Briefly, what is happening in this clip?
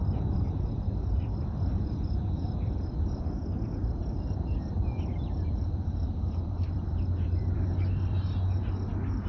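Insects chirping in a steady, rapid, evenly spaced pulse, with scattered short ticks, over a low steady rumble.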